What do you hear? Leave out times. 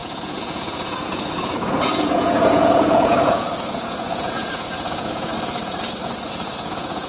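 Homemade engine-driven circular log saw (gergaji srekel) cutting johar wood. It runs continuously, and the sound of the cut changes in about four spells as the blade goes through the wood.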